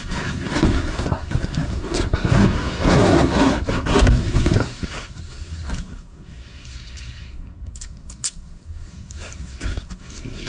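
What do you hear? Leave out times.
Hands fitting a fabric storage bag between two UTV seats: rustling and scraping of the bag against the seats, with scattered knocks and clicks, two of them sharper and louder than the rest.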